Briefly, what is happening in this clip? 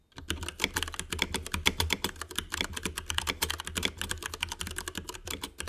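Fast typing on 60% mechanical keyboards with brown tactile switches, in turn a Velocifire Mini with Outemu Browns, an Anne Pro 2 with Kailh Browns and an iKBC Poker 2 with Cherry Browns. Dense runs of key clacks are broken by several short silences where one typing clip gives way to the next.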